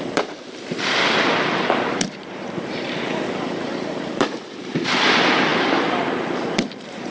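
A 3-inch consumer finale cake firing (Shogun's Jellyfish Jamboree). Four sharp bangs come about two seconds apart, with a hiss from the burning effects between them.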